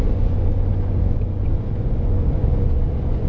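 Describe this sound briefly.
Cabin noise on the lower deck of a Volvo B7TL Wright Gemini double-decker bus under way: a loud, steady low engine and drivetrain rumble with a faint constant hum and scattered small rattles.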